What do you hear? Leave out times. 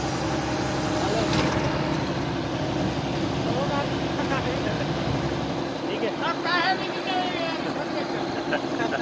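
Clayson 8080 combine harvester's engine running steadily, with men's voices over it at times.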